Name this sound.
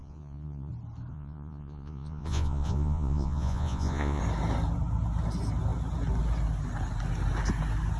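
vehicle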